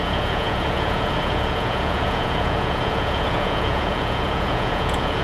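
Heavy diesel truck engine idling steadily: a low, even drone with a faint steady high-pitched whine above it.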